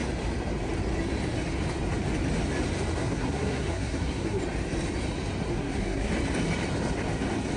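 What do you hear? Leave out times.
Freight train hopper cars rolling past close by at speed: a steady rumble of steel wheels on rail, with a clickety-clack of wheels over rail joints and the crossing.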